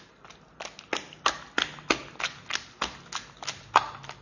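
Milk cream (malai) being beaten by hand in a bowl: a utensil knocks against the bowl in a steady rhythm, about three strokes a second. This is the whipping stage of making desi ghee, working the cream to a smooth, creamy texture.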